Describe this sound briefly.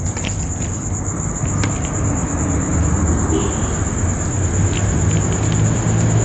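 Kittens crunching dry kibble and shuffling it about in a tray, small scattered clicks over a low rumble, with a steady high-pitched tone throughout.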